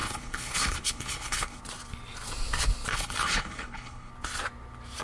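A deck of oracle cards being shuffled by hand: a run of soft flicks and taps as the cards slide against each other, busiest a little past the middle.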